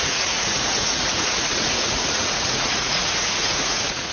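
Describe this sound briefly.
Electric band sawmill running.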